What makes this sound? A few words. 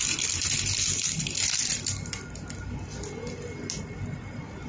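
piping bag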